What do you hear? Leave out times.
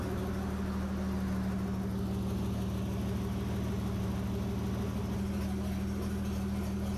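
BMW E30's M20 straight-six on its first start after a timing belt replacement.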